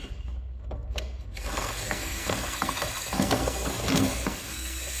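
Cordless screwdriver running in short, uneven bursts as it backs out screws, bogging and stalling because its battery is running low, with sharp clicks and knocks of the tool against the work.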